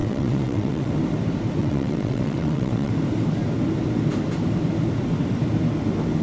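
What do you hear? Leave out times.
Steady low rumble of engine and airflow noise inside the economy cabin of a Boeing 777-300ER with GE90 engines, heard during the descent.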